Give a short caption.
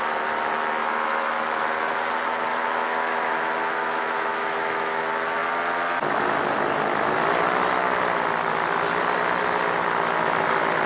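Paramotor engine and propeller running continuously in low flight.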